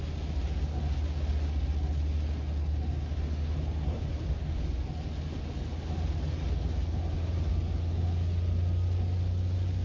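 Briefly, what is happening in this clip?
Inside a moving car on a wet road: a steady low engine and road drone with the hiss of tyres and rain.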